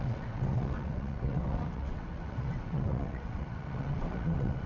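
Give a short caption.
An RA2 diesel railbus running at speed, heard from inside the passenger saloon.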